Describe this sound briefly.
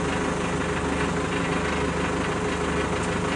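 TCM wheel loader's diesel engine idling steadily.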